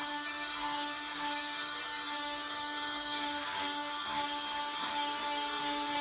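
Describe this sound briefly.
Electric oscillating cast saw running with a steady high whine as its blade cuts through the fiberglass of a total contact cast.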